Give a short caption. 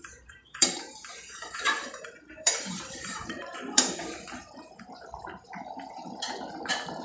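Metal spatula stirring a boiling chickpea and potato curry in a metal pan, scraping and knocking against the pan with about six sharp clacks.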